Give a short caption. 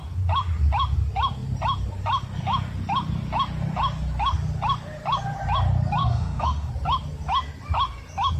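White-breasted waterhen (ruak-ruak) calling.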